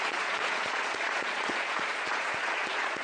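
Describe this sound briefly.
Audience applauding: many hands clapping together, starting suddenly and keeping up at a steady level.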